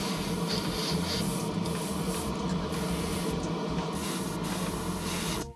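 Airbrush spraying paint with its compressor running: a steady hiss over a motor hum, cutting off abruptly near the end.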